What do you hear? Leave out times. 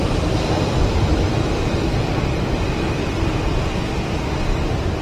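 Boeing 737-800 jet airliner's CFM56-7B turbofan engines running at taxi power as it rolls past, a steady rumble and hiss that slowly fades.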